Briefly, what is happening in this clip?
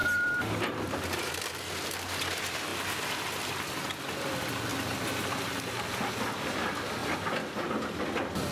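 Caterpillar 328C hydraulic excavator running while its bucket pushes over a brick masonry tower, bricks and rubble crashing and clattering down onto the debris pile, with several sharp impacts.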